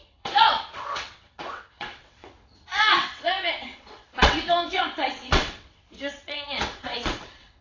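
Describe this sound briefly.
A medicine ball slammed onto a rubber gym floor.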